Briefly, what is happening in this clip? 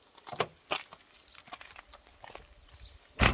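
Footsteps and handling sounds at a Peugeot 407 sedan: a series of separate knocks and clicks as the driver's door is opened.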